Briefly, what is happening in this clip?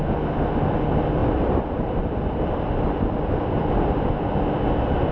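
Honda ST1300 motorcycle cruising at road speed. A steady rush of wind noise over the microphone dominates, with the V4 engine's steady hum faintly underneath.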